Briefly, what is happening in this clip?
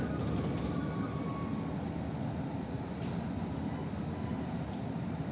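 Inside a moving city bus: a steady low rumble of engine and road.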